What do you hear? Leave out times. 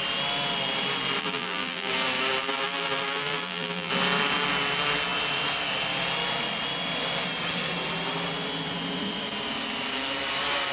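Electric quadcopter's motors and propellers whining steadily as it flies low, the pitch wavering slightly as the throttle changes.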